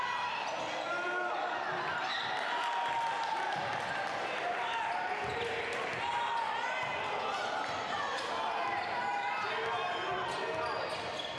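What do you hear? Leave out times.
Basketball dribbled and bouncing on a hardwood gym floor in a large echoing hall, under steady indistinct voices of players and spectators.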